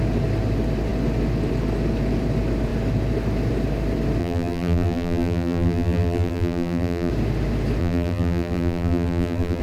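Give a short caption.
Steady low drone of ship's machinery running, a constant deep hum with no breaks.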